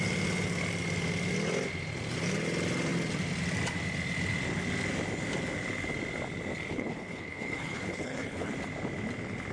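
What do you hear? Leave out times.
Lifted square-body GMC pickup on big mud tires running through a mud pit, its engine revving up and down with short bursts of splashing water and mud. A steady high whine runs underneath.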